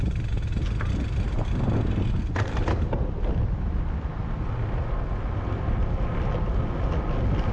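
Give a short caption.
Wind buffeting the microphone of a camera on a moving bicycle, over the steady noise of city traffic.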